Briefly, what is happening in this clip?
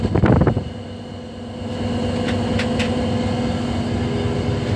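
EMD two-stroke diesel engine of an HGMU30 locomotive idling, a steady hum heard inside the cab.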